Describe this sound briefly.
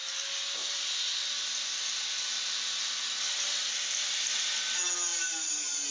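Corded electric angle grinder with a thin cutoff disc cutting through the sheet steel of a truck's rusted cab corner.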